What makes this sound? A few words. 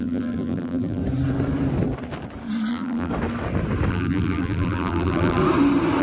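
race car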